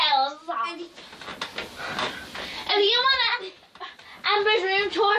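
Young girls' high-pitched voices calling out in drawn-out stretches without clear words, three or four times.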